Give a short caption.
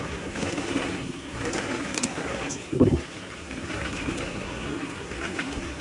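Downhill mountain bike rolling fast down a packed-dirt trail: steady tyre rumble with wind on the microphone, and frequent sharp knocks and rattles as the bike goes over bumps.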